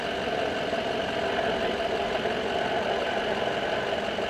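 Steady drone of vehicle engines idling, an even hum that holds without change.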